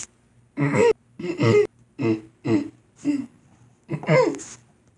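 A person's voice making a string of about six short non-word vocal sounds, each under half a second, with short silences between them.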